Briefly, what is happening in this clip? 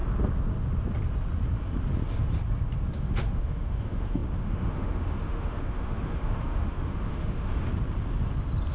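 Wind buffeting the microphone of a helmet-mounted camera on a moving bicycle, a steady low rumble.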